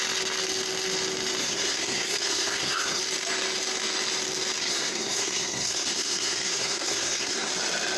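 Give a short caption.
Stick (shielded metal arc) welding with a 3/32-inch 6013 electrode on 14-gauge steel rectangular tubing.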